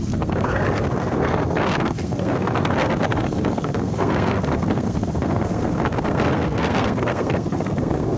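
Strong wind blowing across the phone's microphone: a loud, steady rushing noise that starts about half a second in and eases off near the end.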